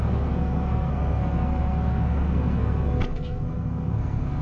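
Tractor engine running steadily with a deep hum. About three seconds in there is a click, and after it the engine's deep hum drops and gets a little quieter.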